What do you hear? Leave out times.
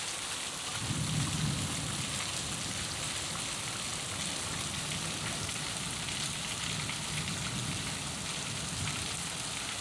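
Heavy rain pouring steadily onto a paved square, a constant hiss.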